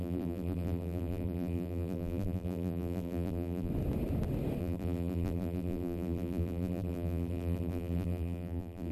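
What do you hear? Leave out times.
Motorcycle engine running under way, mixed with dense low wind rumble on a helmet-mounted camera.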